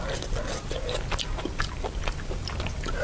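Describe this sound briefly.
Close-miked mouth sounds of a person chewing thick noodles in chilli oil: irregular wet smacks and clicks, with now and then a louder bite.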